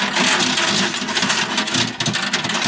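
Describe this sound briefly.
Linked machine-gun ammunition belt being handled and pulled from its can, with the metal links and cartridges clinking and rattling in a dense, continuous crackle. A faint low hum runs underneath.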